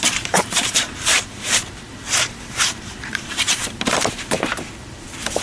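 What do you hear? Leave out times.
Irregular short scratches, taps and rustles of a cat pawing at stiff poster board.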